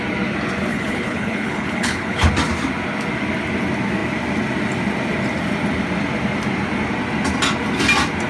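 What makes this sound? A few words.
mussel shells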